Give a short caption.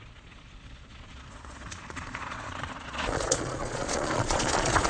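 Mountain bike rolling down a dirt track, its tyres crunching over grit and dry leaves.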